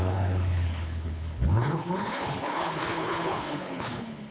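Nissan 350Z's 3.5-litre V6 running through a newly built stainless-steel exhaust: a steady idle, then one rev about one and a half seconds in that rises and falls back over about three seconds.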